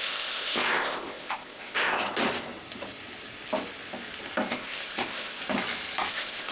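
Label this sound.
frying pan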